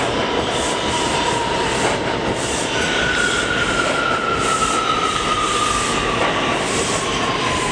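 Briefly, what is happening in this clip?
New York City Subway train pulling into the station alongside the platform, with a steady high-pitched wheel squeal over the rumble and quick clicks of wheels over rail joints.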